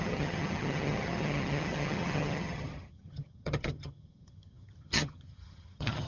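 Steady road noise inside a car's cabin while driving through a road tunnel. About two and a half seconds in it cuts to a quiet parked car, with a few short clicks from the automatic gear shifter being moved into park and one sharper click a little later. A steady noise starts again near the end.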